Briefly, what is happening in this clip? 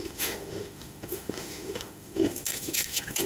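Crisp pani puri shells crunching and crackling.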